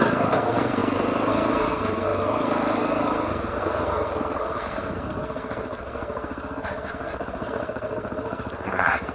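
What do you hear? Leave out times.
Dual-sport motorcycle engine running at low speed on a dirt trail, heard from the rider's helmet.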